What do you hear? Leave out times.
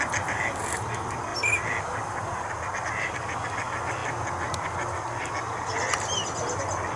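Ducks calling.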